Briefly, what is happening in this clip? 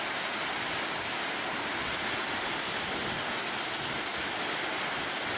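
Sea surf washing with wind blowing across the microphone: a steady rushing noise that swells now and then, with a few short, low wind buffets.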